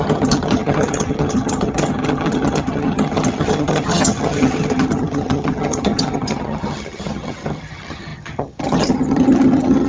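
Water draining from a central heating pump's loosened union, trickling and pattering into a plastic tub. The flow fades about seven seconds in, then picks up again after a brief break.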